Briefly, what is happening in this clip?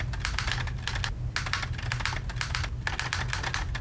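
Typing.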